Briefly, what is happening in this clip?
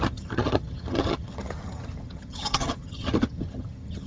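Ice being chewed close to the microphone: three bouts of loud, crisp crunching.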